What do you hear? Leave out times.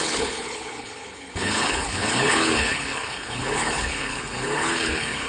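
BMW 330e's 2.0-litre turbocharged four-cylinder petrol engine revved in repeated short throttle blips.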